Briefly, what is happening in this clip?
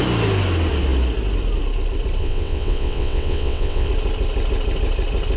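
Rebuilt 2.1-litre Type 4 air-cooled flat-four, with dual Dellorto 40 carburettors and a stainless steel exhaust, running at idle.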